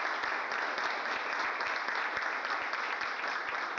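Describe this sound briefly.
Audience applauding.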